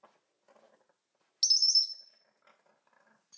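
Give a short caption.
African grey parrot growling.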